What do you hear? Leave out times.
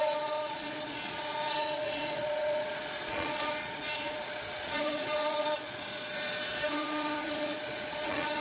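CNC router spindle whining steadily as its bit engraves grooves into a wooden panel.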